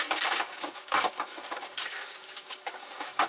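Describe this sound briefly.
A computer keyboard being hammered in fast clattering bursts.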